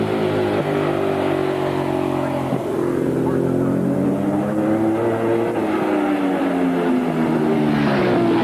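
Racing motorcycles at full throttle on a road circuit, one bike after another. A bike passes close just at the start with its engine note dropping as it goes by, and another comes up and passes near the end, its note rising and then falling.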